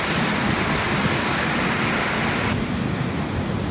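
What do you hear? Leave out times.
Wind buffeting the microphone over the steady wash of ocean surf.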